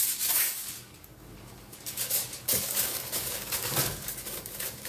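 Aluminium foil crinkling and crackling as it is pressed and crimped around the rim of a metal mixing bowl. It comes in bursts of crackles, with a short lull about a second in.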